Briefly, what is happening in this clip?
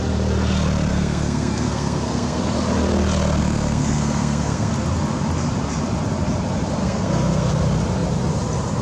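Road traffic going by: a low vehicle rumble swells and fades several times as cars and motorbikes pass.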